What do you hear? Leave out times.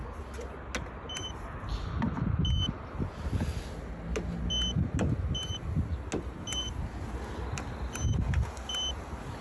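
Handling noise of a car door being worked.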